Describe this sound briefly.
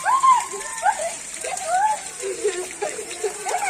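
Children's voices calling and chattering, scattered short shouts and calls with no clear words.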